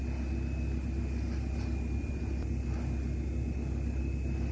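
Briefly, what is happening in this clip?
Fire engine pump running steadily to supply the hose lines: a loud, even roar with a constant high whine.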